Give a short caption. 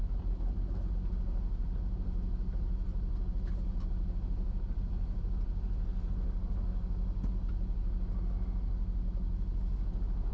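Semi truck's diesel engine running with a steady low hum.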